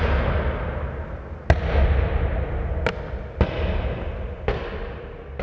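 A leather soccer ball bouncing down concrete stadium steps: about six sharp, echoing thuds at uneven intervals, each hit ringing out in the concrete stand and the whole fading steadily.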